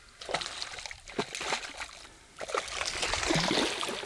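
Water sloshing and splashing, with scattered sharp clicks and knocks and a longer wash of water about two and a half seconds in.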